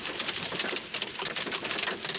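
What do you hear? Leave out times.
Hailstones about an inch across pelting the roof and windshield of a vehicle, heard from inside the cabin: a dense, steady clatter of countless impacts.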